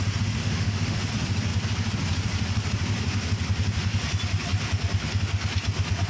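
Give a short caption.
Small motorcycle engine running steadily under way, heard from on board, over a steady hiss of rain and wet-road noise.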